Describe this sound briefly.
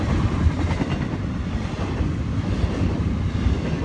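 Florida East Coast intermodal freight train of double-stack well cars rolling past: a steady rumble of steel wheels on the rails with a quick, continuous clickety-clack of wheels passing over rail joints.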